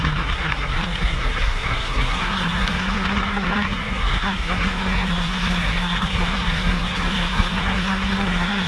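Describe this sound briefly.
Heavy wind rush on the microphone of a motorcycle at road speed.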